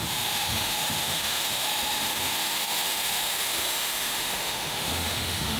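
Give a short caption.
Bosch Unlimited Serie 6 cordless stick vacuum running on its low suction setting: a steady motor whine and rushing airflow hiss. Its motorised brush head is pushed back and forth over ceramic floor tiles, picking up scattered seeds and grit.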